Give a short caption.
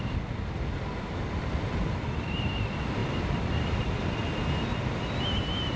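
Airflow rushing over a hang glider in flight, buffeting the microphone with a steady low rumble.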